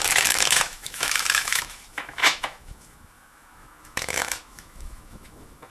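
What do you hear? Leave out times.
A deck of oracle cards being shuffled by hand in repeated bursts.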